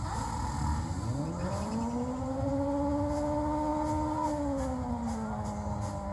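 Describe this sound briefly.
A parade vehicle's engine revving.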